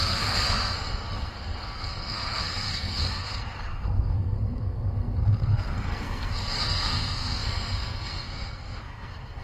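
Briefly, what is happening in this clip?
Strong wind and airflow buffeting the microphone of a camera on a paraglider in flight.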